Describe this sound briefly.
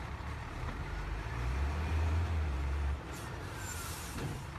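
Diesel engines of two tipper trucks running while their raised beds dump soil.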